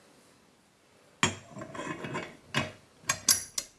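Metal parts of a hand-cranked meat mincer being handled: after a short quiet there is a scrape, then a run of light clinks and clicks as the cutting plate is handled against the mincer.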